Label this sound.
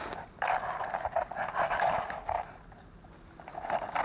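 leaf litter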